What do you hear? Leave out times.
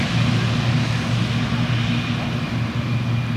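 Pilatus PC-6 Porter's engine and propeller running at taxi power, a steady droning hum.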